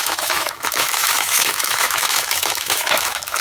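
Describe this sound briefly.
Crinkling and rustling of a rolled diamond painting canvas and its printed protective film as hands handle and flatten it, in irregular crackly bursts.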